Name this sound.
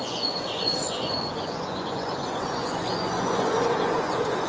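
bird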